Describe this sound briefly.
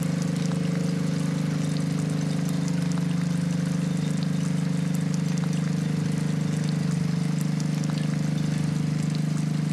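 Small homemade electric water pump running with a steady motor hum, water pouring and trickling.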